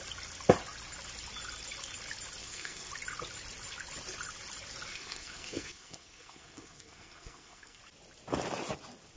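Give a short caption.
Water trickling over rocks, with scattered small clicks and crunches of footsteps on wet rock and brushing vegetation.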